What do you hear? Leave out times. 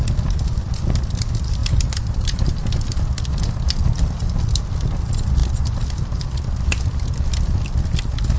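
Wood fire in a fireplace crackling, with frequent sharp, irregular pops and snaps over a steady low rumble of burning logs.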